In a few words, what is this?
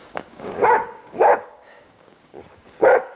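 dog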